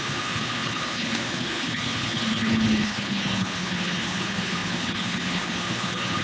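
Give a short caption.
Heat gun running steadily, its fan blowing hot air onto a phone's back glass to soften the adhesive.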